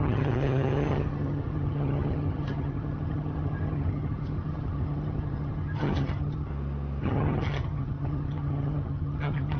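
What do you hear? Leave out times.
John Deere 1410D forwarder's 6.8-litre diesel engine running steadily.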